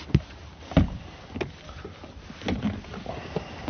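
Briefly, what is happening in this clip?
Soft plastic goose decoys being handled: irregular knocks and clicks with plastic crinkling and rustling as the detachable heads are pushed onto the hollow bodies.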